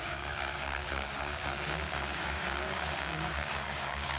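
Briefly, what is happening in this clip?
SAB Goblin Black Thunder T-Line electric RC helicopter flying 3D aerobatics.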